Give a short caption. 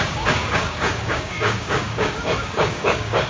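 Steam locomotive pulling a passenger train, its exhaust chuffing in a steady, even beat with steam hissing under it.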